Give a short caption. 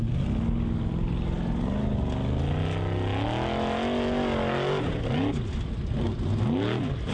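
Formula Offroad buggy's engine revving hard in repeated surges and drops as it claws up a loose dirt hillside.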